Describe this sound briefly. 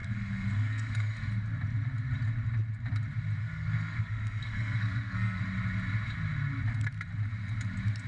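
Ford Falcon XR6's inline-six engine running under load at fairly steady revs, heard from inside the stripped, caged cabin while lapping a dirt track. The pitch wavers only slightly, dipping and rising a few times, with occasional knocks.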